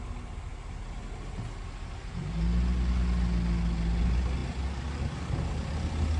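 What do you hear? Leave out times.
Road traffic heard during a drive.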